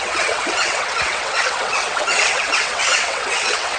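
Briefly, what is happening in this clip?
A steady rushing noise like running water.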